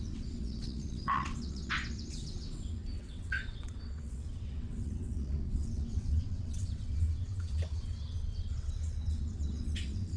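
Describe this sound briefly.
Nature ambience.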